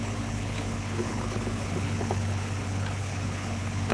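A steady low machine hum, with scattered light metal clicks and one sharper clink about four seconds in, as a T-handle socket wrench turns a bolt in a motorbike's plastic under-seat compartment.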